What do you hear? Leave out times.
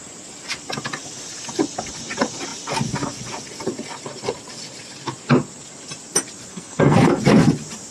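Metal parts of an old Handy Junior button press clicking, clinking and knocking as the press is taken apart by hand and pieces are set down on a wooden workbench. The knocks come at irregular intervals, some in quick clusters.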